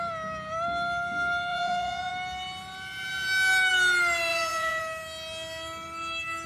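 Radio-controlled model jet flying overhead with a steady high whine that rises slightly in pitch and grows loudest as it passes about three and a half seconds in, then drops in pitch.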